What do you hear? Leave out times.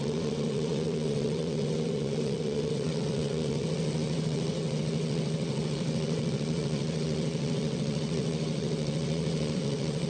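Mercedes OM447h six-cylinder diesel and ZF 5HP-500 automatic gearbox of a 1994 Mercedes O405N city bus, heard from inside the passenger cabin while the bus drives at steady speed. It is a continuous, even drone with two steady held tones, one low and one higher.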